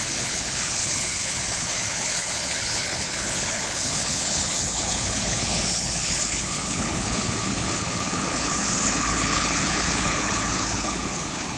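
A steam-hauled train's coaches and wagons rolling past with a steady rumble of wheels on the rails, swelling a little as the wagons go by. A thin, steady squeal comes in about halfway and fades a few seconds later. The sound cuts off suddenly near the end.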